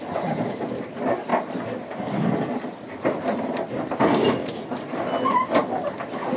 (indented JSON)
{
  "title": "Saint-Martin-de-Ré, France - The marina",
  "date": "2018-05-20 07:50:00",
  "description": "The very soft sound of the marina during a quiet low tide, on a peaceful and shiny sunday morning.",
  "latitude": "46.21",
  "longitude": "-1.37",
  "altitude": "2",
  "timezone": "Europe/Paris"
}